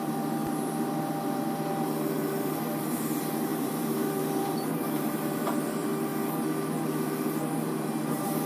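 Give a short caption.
Kubota mini excavator's diesel engine running steadily under hydraulic load as the bucket works.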